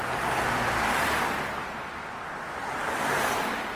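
Road traffic passing close by: a loud rush of tyre and engine noise from vehicles going past one after another. It swells, eases off, and swells again about three seconds in before fading.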